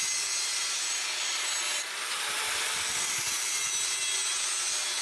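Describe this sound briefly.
Electric angle grinder with an abrasive cut-off disc cutting through square metal tubing in long steady passes.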